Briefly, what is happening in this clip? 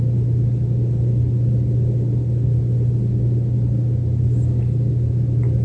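A steady low hum, unchanging throughout.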